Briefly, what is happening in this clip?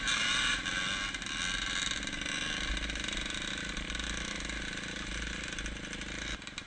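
Off-road motorcycle engines running and revving, their pitch wavering up and down.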